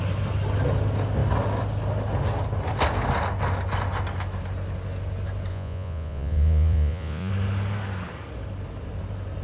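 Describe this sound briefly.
Pickup plow truck's engine running as it plows a snowy lot, its low rumble rising and falling as it moves.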